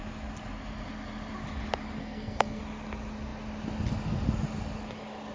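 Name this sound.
car engine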